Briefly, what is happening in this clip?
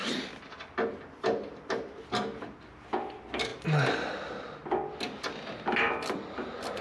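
Hand tool work on an excavator's hose and fuel-line fittings: many irregular metal clicks, knocks and rubbing from small sockets and bits being handled and fitted.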